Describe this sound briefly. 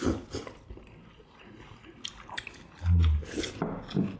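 Several people eating saucy tteokbokki rice cakes: wet slurping and chewing, with chopsticks clicking against bowls now and then.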